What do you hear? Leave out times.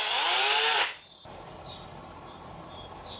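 Cordless drill with a small twist bit running at speed, drilling a hole through a thin clear plastic part.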